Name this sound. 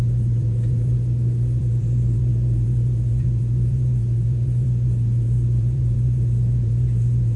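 hum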